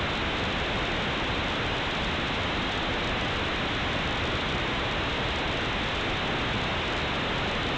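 Loud, steady static hiss from an analog FPV video receiver with no signal, the audio side of the snow on the screen.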